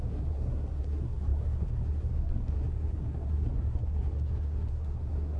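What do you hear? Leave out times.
Semi truck's diesel engine and road noise heard from inside the cab at highway speed, pulling a loaded trailer: a loud, steady low drone.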